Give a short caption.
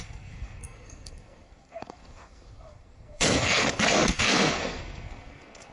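Gunshots on a wild boar hunt.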